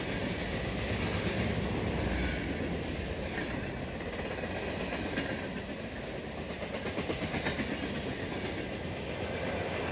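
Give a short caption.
CSX freight train rolling past.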